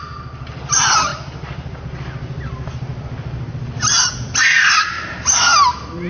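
Baby macaque crying in short, shrill distress screams, about six of them, most of them bunched together in the second half.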